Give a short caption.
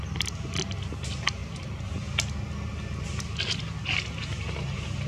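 Steady low engine hum running throughout, with scattered short high clicks and brief squeaks over it.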